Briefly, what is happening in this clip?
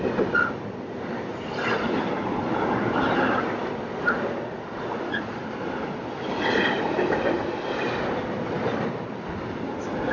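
Freight train's container and trailer wagons rolling past at speed, a steady clatter of wheels on the rails that swells and fades as the wagons go by, with a few brief high wheel squeals.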